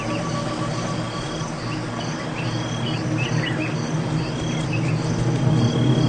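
Insects chirping in steady repeated high pulses, with a few short bird-like chirps among them, over a low hum.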